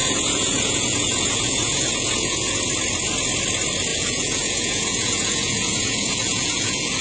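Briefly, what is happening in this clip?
Ford pickup truck engine idling steadily, with a constant hiss over it.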